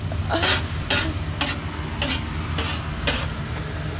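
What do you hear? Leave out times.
A metal spatula scrapes and taps on a flat-top griddle while eggs sizzle, over a steady low hum.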